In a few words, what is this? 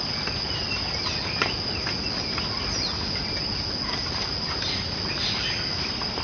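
insect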